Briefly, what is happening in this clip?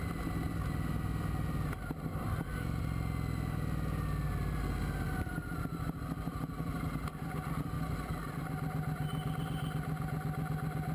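Triumph Speedmaster's parallel-twin engine winding down as the bike slows to a stop.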